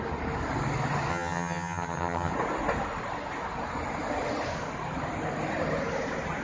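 Steady city street traffic noise: passing vehicles' engines and tyres, with a low engine hum that stands out for a second or so near the start.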